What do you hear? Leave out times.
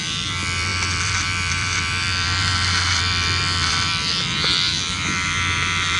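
Electric barber clippers running with a steady buzz, the tone shifting a little as they work.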